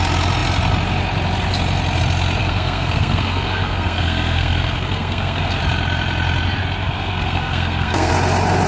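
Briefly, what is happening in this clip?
Mahindra Yuvo tractor's diesel engine running steadily, heard close by in several clips joined by hard cuts.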